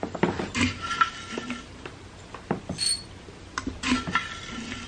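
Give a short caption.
Cats eating dry kibble from small ceramic saucers: irregular crunching clicks, with several ringing clinks as the saucers knock and rattle.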